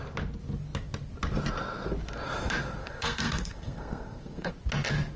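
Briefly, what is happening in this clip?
Nylon zip ties being threaded around a plastic pump tank and pulled through, with irregular sharp clicks and rattles of the plastic parts being handled, some clicks coming in quick runs.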